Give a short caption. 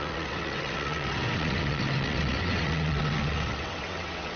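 Mitsubishi Outlander PHEV's petrol engine running while the car stands still.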